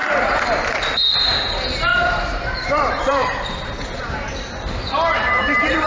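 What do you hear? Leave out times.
Basketball bouncing on a hardwood court during play, with voices calling out across the gym.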